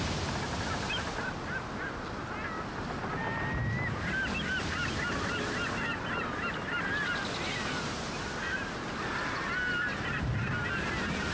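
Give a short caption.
A large flock of birds calling, a dense chorus of many overlapping short honking cries.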